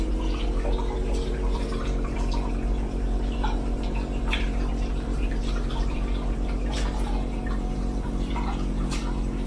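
Hot spring water running from a spout into a full ceramic bathtub, with scattered drips and small splashes, over a steady low hum.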